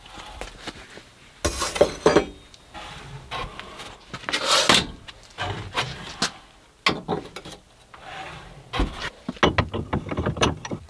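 Metal clanks and clicks from handling an electric heat-treat kiln and hot steel: the kiln door is worked, with the sharpest and loudest clank about four and a half seconds in. Near the end a quick run of metal knocks and clinks comes as the red-hot axe head is set into a bench vise.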